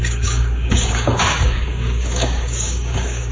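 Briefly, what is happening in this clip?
Pencil drawing on paper: faint scratching strokes and light taps.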